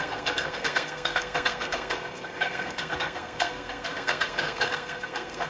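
Pet mice nibbling and chewing food at close range: quick, irregular small clicks and crunches, several a second, fading a little near the end.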